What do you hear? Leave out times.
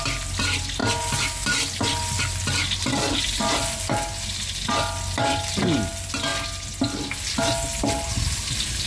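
Metal spatula striking and scraping a wok, each hit ringing briefly, as chopped garlic sizzles in hot oil.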